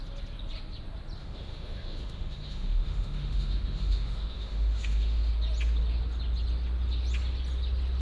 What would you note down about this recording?
in the park, Traffic sound, A variety of birds call, The snooker sound came from the room